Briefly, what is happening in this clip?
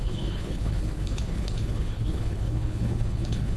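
Steady low rumble of background noise.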